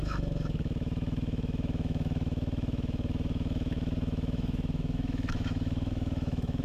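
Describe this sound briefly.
Suzuki RM-Z450 single-cylinder four-stroke dirt bike engine running at low revs on a slow descent, heard from on board.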